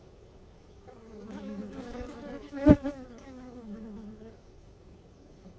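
A honeybee buzzing close past the microphone for about three seconds. Its hum wavers up and down in pitch, swelling and then fading. There is one sharp knock near the middle, the loudest moment.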